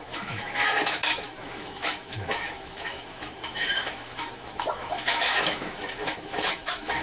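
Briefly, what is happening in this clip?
Thin metal wire tapping and scraping against a porcelain toilet bowl and its trap, in irregular clicks and clinks, while it is worked in to fish out disposable contact lenses clogging the toilet.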